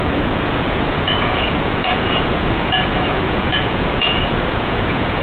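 A spoon clinking against a bowl while eating: five light clinks with a short ring, spread over about three seconds, the last the loudest.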